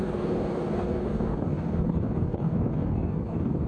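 A sailing yacht's inboard engine drones steadily while the boat motors under way, with the rush of water around the hull.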